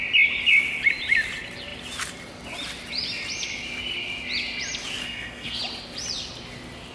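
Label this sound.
bird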